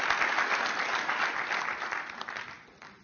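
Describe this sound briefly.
Audience applauding.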